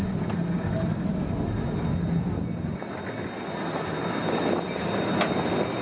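Boat engine running with a steady low drone that drops away about three seconds in, leaving a rushing noise.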